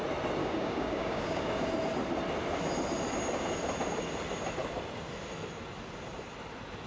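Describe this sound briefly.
Korail 311000-series suburban electric multiple unit pulling away, its motor whine rising slowly in pitch as it gathers speed, over wheel-on-rail rumble.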